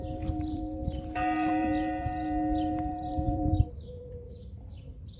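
A church bell ringing, struck again about a second in, then cutting off suddenly about three and a half seconds in. A bird chirps over and over, about twice a second.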